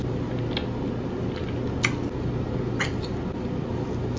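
Chewing mouth sounds: a few short wet clicks over a steady low hum.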